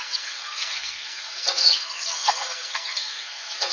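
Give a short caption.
Outdoor ambience: scattered short, high-pitched chirps and clicks over a steady high hiss.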